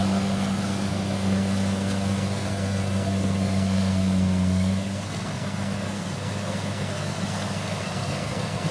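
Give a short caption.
Kubota combine harvester's diesel engine running steadily while harvesting rice, a deep, even hum.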